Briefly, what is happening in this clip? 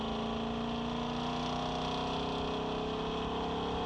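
A 1976 Ford F350's 460 big-block V8 running through Hedman headers, dual 2-1/2-inch pipes and Thrush Welded mufflers, pulling away and accelerating.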